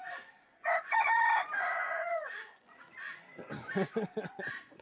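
A rooster crowing, one long crow about a second in that drops in pitch at its end, followed by a run of short clucks from the chickens.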